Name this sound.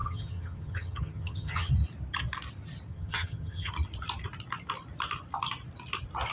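spoon stirring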